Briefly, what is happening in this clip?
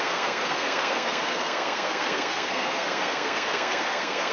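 Small creek running calmly, a steady, even rush of water that holds unchanged throughout.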